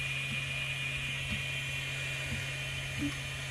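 3D printer running: a steady low hum with a steady high-pitched whine over it, and a few faint soft ticks.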